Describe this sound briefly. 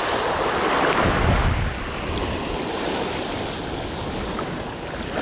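Small sea waves washing up a sandy shore.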